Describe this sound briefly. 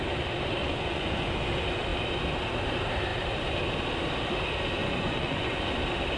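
Dualtron Spider electric scooter cruising at speed on a paved path: a steady rush of wind over the chest-mounted camera's microphone mixed with tire and road rumble, unbroken and even in level.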